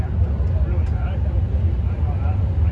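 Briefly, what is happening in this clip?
A nitro drag-racing engine idling steadily during its warm-up, heard muffled as a deep, even hum.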